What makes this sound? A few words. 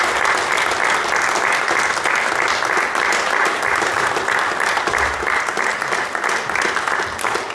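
audience applause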